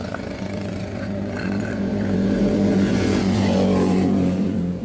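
A motor vehicle engine passing close by: it grows louder to a peak about three to four seconds in, then drops in pitch and fades as it moves away.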